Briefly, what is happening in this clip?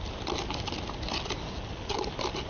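A lagotto romagnolo puppy rooting with its nose at the ground, making irregular clicking and crackling sounds that come in clusters.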